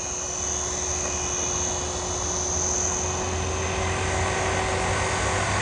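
Align T-Rex 450 XL electric RC helicopter flying low: a steady high whine from its motor and gears with a lower steady rotor tone. The tones fade near the end as it sets down.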